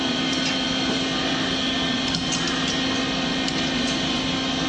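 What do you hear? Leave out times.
Rice-flour crackers deep-frying in a large wok of bubbling oil, with scattered faint crackles, under a loud steady mechanical hum.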